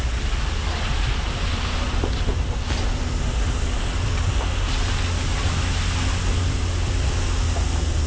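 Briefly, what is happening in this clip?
Mitsubishi L300 Delica 4WD van driving along a rough dirt track, picked up by a camera mounted up front.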